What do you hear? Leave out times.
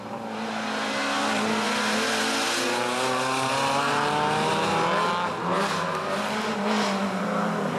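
Race car engine working hard through a cone slalom.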